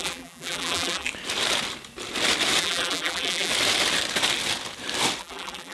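Clear plastic bag crinkling on and off, with a few short pauses, as hands shift and turn a heavy statue wrapped inside it.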